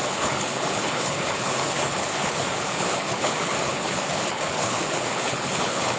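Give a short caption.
Heavy rain pouring onto a concrete yard and leafy plants: a steady, dense hiss with many small drop splashes through it.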